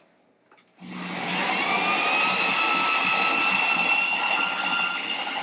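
Electric drill driving a grain mill's rollers as it cracks malted barley: it starts about a second in, its whine rising briefly as it spins up, then runs steadily over the grinding noise of the grain.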